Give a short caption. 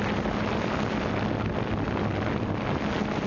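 DJI Phantom 1 quadcopter's four electric motors and propellers buzzing steadily in flight, heard up close from on board, with a low hum that shifts slightly in pitch now and then.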